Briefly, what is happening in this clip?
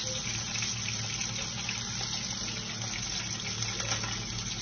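Fish steaks sizzling as they shallow-fry in a little oil in a frying pan.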